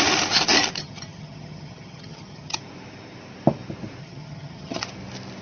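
Chocolate chips poured into muffin batter in a glass mixing bowl, a burst of pattering lasting about a second. Just after three and a half seconds in, a wire whisk knocks sharply against the glass bowl, followed by a few soft strokes of the whisk stirring the batter.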